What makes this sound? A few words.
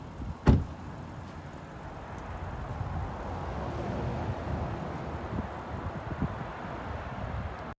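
car door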